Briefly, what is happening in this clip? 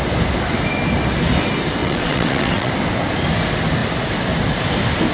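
High Speed Train's Mark 3 coaches rolling past along the platform: a steady rumble of wheels on rail.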